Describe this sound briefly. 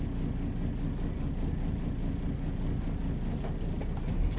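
Mercedes-Benz O405 city bus and its diesel engine running steadily.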